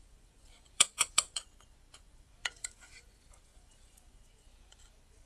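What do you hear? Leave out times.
A serving spoon clinking and scraping against a glass baking dish and a ceramic bowl as cobbler is dished up: scattered sharp clinks.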